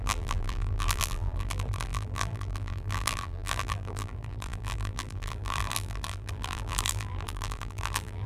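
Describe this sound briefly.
Plastic Latch Cube, a 3x3 twisty puzzle, being turned by hand in quick succession to scramble it: a dense, irregular run of plastic clicks and clacks as the layers are twisted.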